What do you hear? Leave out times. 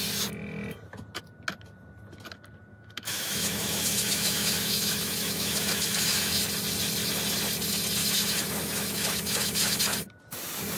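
Airbrush spraying paint: a steady hiss of air and paint over a steady low hum.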